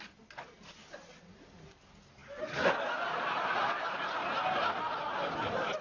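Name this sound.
audience laughter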